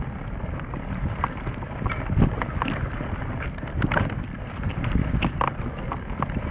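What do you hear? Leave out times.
Mountain bike ridden over a rough dirt singletrack, heard from a camera mounted on the bike: continuous rattling and clicking of the bike over the bumps, brush scraping past, and low rumbling buffets of wind or jolts on the microphone.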